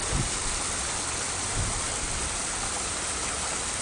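Steady rush and splash of water pouring into a backyard koi pond from its waterfall.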